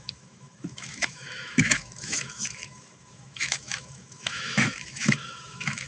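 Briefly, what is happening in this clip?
Dry terrarium decor (moss, bark and substrate) being shifted by hand, giving irregular crunching and rustling with scattered sharp clicks and knocks.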